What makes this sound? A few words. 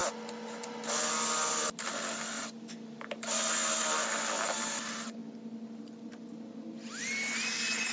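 wood lathe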